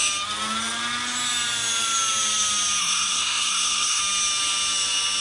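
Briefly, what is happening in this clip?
High-speed rotary tool whining with a plastic abrasive bristle disc, polishing a copper pipe fitting with a steady hiss.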